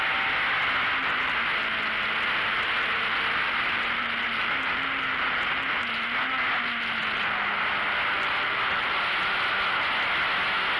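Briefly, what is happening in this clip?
Racing VW Golf Mk1's four-cylinder engine heard from inside the cabin at racing speed, its note rising and falling with the revs, under a loud, steady rush of road and wind noise.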